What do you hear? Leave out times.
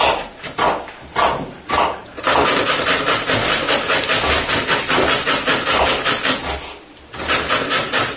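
Raw pumpkin being grated on a hand grater: runs of quick, even rasping strokes, broken by short pauses.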